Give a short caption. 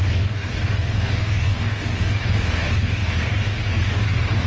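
Dune buggy's engine running steadily at rest, a continuous low engine sound, with the engines of nearby ATVs.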